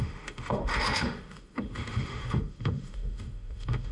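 Steel handle and screw of a bench vise rigged as an air-gun spring compressor being turned by hand: uneven scraping, rubbing and small knocks of metal on metal and wood, with a louder scraping burst about a second in.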